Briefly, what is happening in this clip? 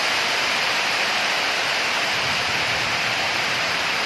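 Heavy storm rain pouring down in a steady hiss.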